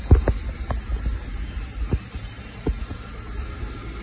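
Several dull thumps over a steady low rumble: a quick cluster of four or five in the first second, then two more spaced about a second apart.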